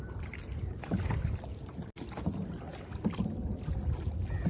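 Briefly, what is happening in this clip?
Kayak paddling on calm water.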